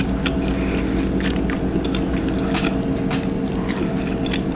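Close-miked chewing of a mouthful of tender beef pepper steak: faint, soft wet mouth clicks and smacks, over a steady low hum.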